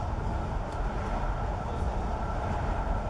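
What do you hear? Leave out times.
Steady running noise of a passenger train at speed, heard inside the coach: a continuous rumble and roar of the wheels on the rails.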